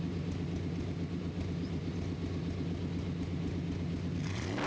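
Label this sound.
truck exhaust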